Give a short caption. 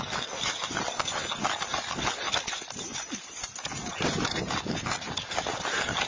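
Body-worn camera jostling as its wearer runs: rapid footfalls with clothing and gear rubbing against the microphone, making continuous rough noise broken by many short knocks.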